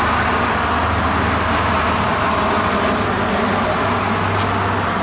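Steady distant road traffic noise: a continuous low rumble and hiss with no distinct events.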